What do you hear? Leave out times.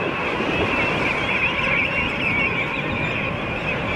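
King penguin colony calling all at once: a dense, steady din of many overlapping, wavering high calls.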